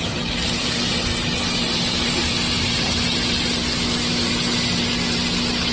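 Pork belly sizzling on a round grill pan, a steady hiss, with a low steady hum underneath.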